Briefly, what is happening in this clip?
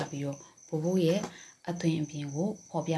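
A person speaking in phrases with short pauses, over a faint, steady, evenly pulsing high-pitched tone in the background.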